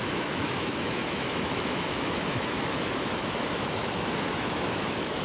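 Steady rushing of wind and choppy water on a reservoir shore, with wind buffeting the microphone.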